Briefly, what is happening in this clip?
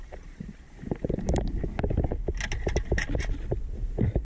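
Muffled underwater noise picked up through a camera housing on a freedive: a low water rumble with many scattered clicks and knocks.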